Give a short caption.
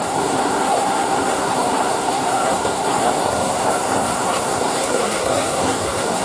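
High-velocity pet grooming dryer blowing steadily through its hose into a thick-coated dog's fur, with the chatter of a crowded hall behind it.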